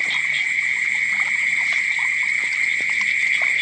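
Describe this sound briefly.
Night chorus of frogs and insects around a flooded paddy pit: a steady, high-pitched shimmer, broken by a few sharp clicks and water sloshing as hands work a fishing net in the shallows.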